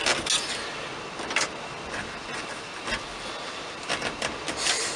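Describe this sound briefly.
Scattered light clicks and taps of small steering-column parts being handled and pressed into place by hand.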